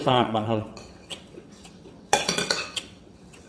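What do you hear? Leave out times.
Metal spoon clinking and scraping against ceramic plates as stir-fried minced beef and pork is spooned onto rice, in irregular short clinks and taps.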